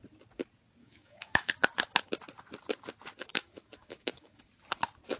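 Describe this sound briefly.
Half-roasted grey clay being bitten and chewed close to the microphone.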